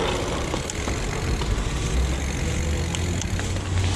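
Mountain bike rolling along asphalt: a steady low rumble of wind on the camera microphone and tyre noise, with a couple of sharp clicks from the bike.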